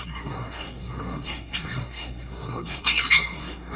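A chihuahua and a French bulldog play-fighting, giving a run of short, high-pitched dog yips and whines, with the loudest yip about three seconds in.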